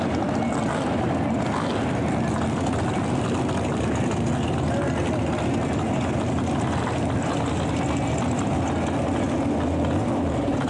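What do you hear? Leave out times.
Nitrous drag cars' big-block Chevrolet V8 revving hard during a burnout, the pitch climbing and falling several times.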